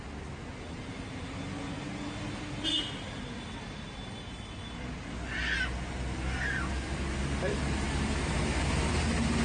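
Street background noise: a steady low rumble of traffic with faint distant voices. A short high-pitched tone comes about three seconds in, and the rumble grows louder towards the end.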